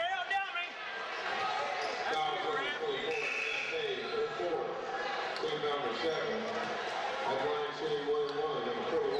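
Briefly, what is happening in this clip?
Echoing gym sound of a girls' basketball game: a basketball bouncing on the hardwood under a steady wash of crowd voices.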